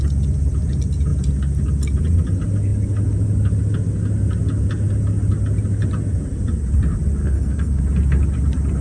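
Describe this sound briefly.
Scattered light clicks and clinks of tent pole sections being handled and fitted together, over a steady low rumble of wind on the microphone.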